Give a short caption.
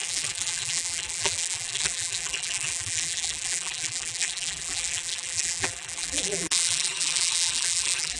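Small scattered clicks and handling noises.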